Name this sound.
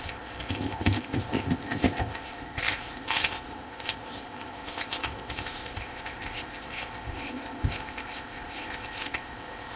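cordless drill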